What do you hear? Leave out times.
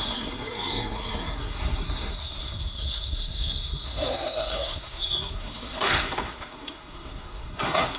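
Tram arriving at a stop: the rumble of its wheels on the rails grows louder.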